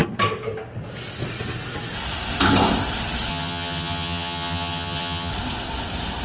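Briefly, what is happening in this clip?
Knocks and clicks of handling at a steam-bath generator's metal cabinet, in two short clusters.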